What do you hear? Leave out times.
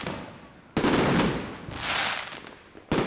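Fireworks going off in rapid succession.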